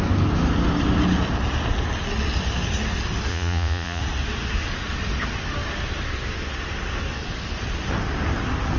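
City street traffic: a steady low rumble of passing cars and other vehicles.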